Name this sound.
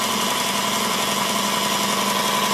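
electric motor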